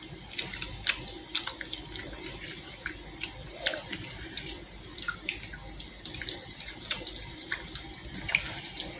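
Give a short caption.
A hand squeezing whole tomatoes into tamarind water in a steel bowl gives faint, irregular wet squelches and drips.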